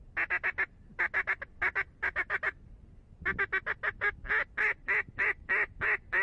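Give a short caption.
Duck quacking: three runs of rapid, loud quacks.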